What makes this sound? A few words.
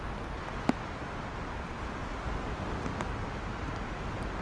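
traffic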